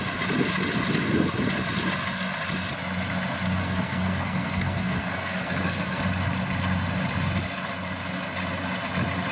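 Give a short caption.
Kubota DC-70 Plus rice combine harvester working in the crop, its diesel engine running steadily under the load of cutting and threshing.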